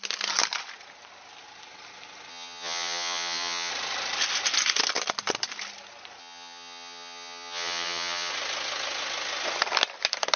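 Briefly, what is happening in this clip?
A car's engine idling as its tyre rolls over plastic toys, crushing them with bursts of sharp cracking and crunching. This happens several times, with the sound changing abruptly between takes.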